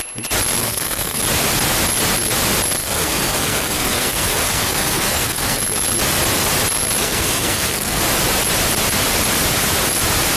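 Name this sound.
static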